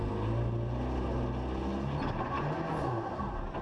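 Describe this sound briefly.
Volvo 240 Turbo's turbocharged four-cylinder engine heard from inside the cabin at racing speed, its pitch repeatedly climbing and dropping back as the car accelerates hard along the circuit.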